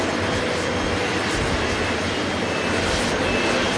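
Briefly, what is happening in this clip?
Boeing 737-500's CFM56 jet engines running during pushback: a steady rush with faint high whining tones over an uneven low rumble.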